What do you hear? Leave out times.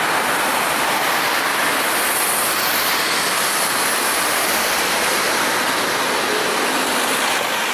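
Athens city trams on street track with road traffic.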